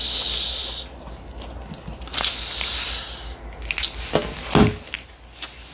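Pen scratching on paper for about a second, then scattered clicks and light handling knocks, with one louder thump about four and a half seconds in.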